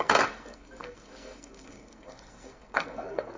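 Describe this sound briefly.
Ceramic sushi plates clinking and clattering as they are picked up and stacked, in several separate knocks.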